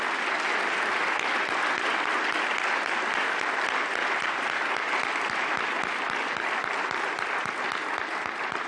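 Audience applauding steadily. From about one and a half seconds in, one person's claps stand out sharply above the rest, about four a second.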